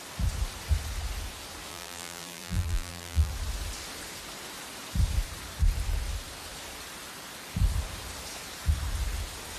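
Heavy rain falling steadily. Deep low thuds cut through it, mostly in pairs about half a second apart, and a pair comes roughly every two and a half seconds.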